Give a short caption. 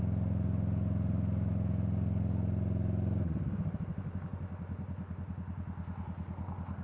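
Kawasaki motorcycle engine running at a steady cruise.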